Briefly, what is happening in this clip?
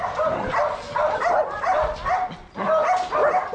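A crowded kennel of many dogs barking and yelping all at once, a dense, continuous mass of overlapping calls.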